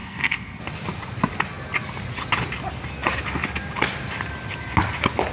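Basketball bouncing on a packed-dirt court and players' feet scuffing as they run, heard as irregular dull thuds. The loudest thud comes about four and a half seconds in.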